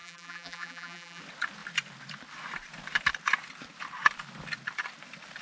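Irregular small clicks and clinks of metal as a compact camping gas stove is handled and its folding pot-support arms are swung out.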